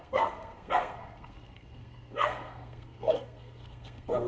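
A dog barking repeatedly, about six short barks at irregular intervals, the last two in quick succession near the end.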